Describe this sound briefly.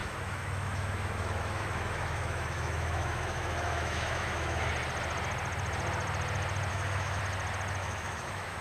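Outdoor ambience.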